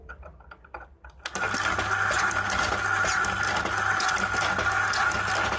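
ZCUT-2 automatic tape dispenser running, its motor humming as it feeds, cuts and sticks pieces of tape around the turning carousel, with rapid clicking from the cutter. It starts about one and a half seconds in, after a few light clicks.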